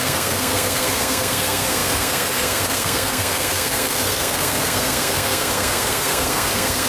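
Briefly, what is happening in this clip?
Waterfall: water falling and splashing in a steady, unbroken rush that does not change.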